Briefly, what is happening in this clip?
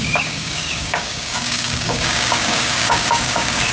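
Diced onions sizzling in oil in a nonstick frying pan as a wooden spoon stirs them, with light clicks and scrapes of the spoon against the pan.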